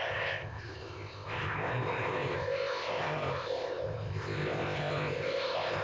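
Stuck tractor's diesel engine running under load in mud, revving up and down; it dips briefly about a second in, then picks up again.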